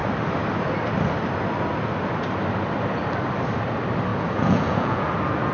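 Steady city street noise: an even, continuous wash of traffic sound with no distinct events.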